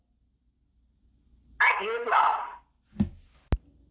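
Silence, then about two seconds in a short spoken reply lasting about a second, followed by a soft thump and a single sharp click near the end.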